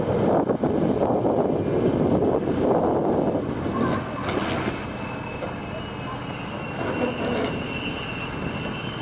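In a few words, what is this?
wind noise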